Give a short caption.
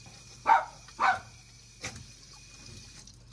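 A dog barking.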